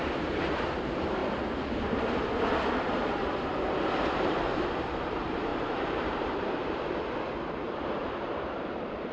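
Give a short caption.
Roar of a Boeing 777's twin GE90 jet engines on the landing rollout just after touchdown.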